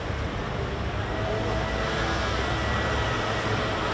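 Steady city street noise: a low traffic rumble under an even wash of background noise.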